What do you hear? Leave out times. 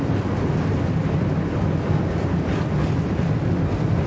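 Tram running along street track, heard from inside the driver's cab: a steady rumble of wheels and running gear, with scattered short clicks and knocks.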